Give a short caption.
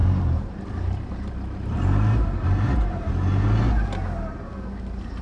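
Toyota Hilux pickup's engine revving in repeated surges, rising and easing several times, as the truck struggles up a loose dirt hill in two-wheel drive and gets stuck.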